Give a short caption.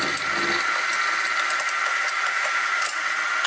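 Sieg SX2P mini-mill's spindle running with a 12 mm end mill cutting a metal block.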